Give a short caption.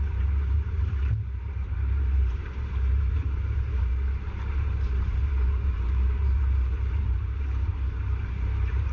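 Jet boat running at speed across choppy lake water: a steady, loud low rumble of engine and wind buffeting the bow-mounted microphone.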